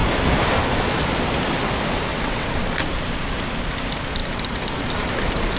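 Wind buffeting the microphone over the steady wash of surf breaking on a beach, with one sharp click about three seconds in.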